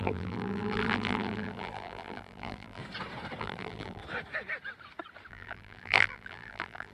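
A car's engine revving hard at the start, then the car running on loose dirt with laughter over it. A single sharp bang comes about six seconds in, as the car crashes.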